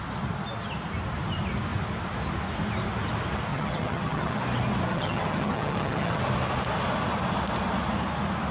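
Steady outdoor background noise: a low rumble and a rushing hiss that swell slightly past the middle, with a few faint bird chirps.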